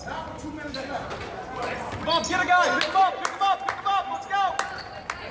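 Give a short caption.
A basketball being dribbled on a hardwood gym floor during play, with shouting voices of players and spectators echoing in the large gym.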